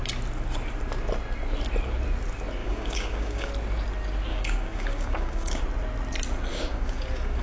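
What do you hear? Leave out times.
Close-miked chewing and mouth sounds of a person eating rice and curry, with scattered small clicks and smacks over a steady low hum.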